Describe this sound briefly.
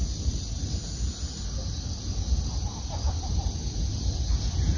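Insects chirring steadily and high-pitched.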